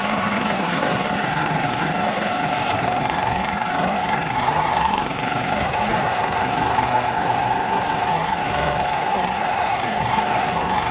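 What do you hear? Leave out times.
Airbus AS 365 Dauphin helicopter running on the ground with its rotor turning: a steady rotor and engine noise under a high twin-turboshaft whine.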